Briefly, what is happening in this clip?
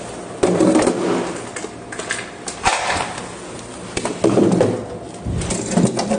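Steel weapon-storage locker being handled: a series of irregular metallic clanks and clicks as a compartment door is pushed shut and a key is turned in its lock.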